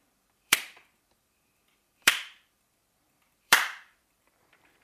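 Three brief, sharp sounds, evenly spaced about a second and a half apart, each with a short tail. They are test sounds made for a speed-of-sound measurement.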